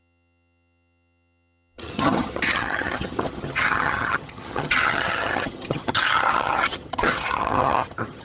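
Silent for the first two seconds, then an aerosol can of expanding spray foam hisses in about five short bursts as foam is sprayed along the base of the foam block wall, with a sharp click near the end.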